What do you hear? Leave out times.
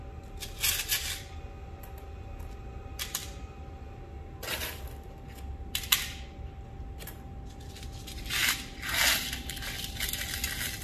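Small pieces of coarse glass frit clicking and clinking as they are picked up, dropped into a plastic cup and set into a heart mold, many light taps throughout.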